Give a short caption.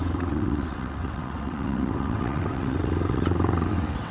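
A steady low motor hum.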